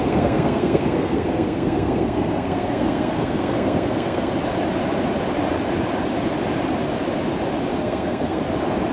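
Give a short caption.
Ocean surf washing onto a beach, a steady rush of noise with no distinct breaks.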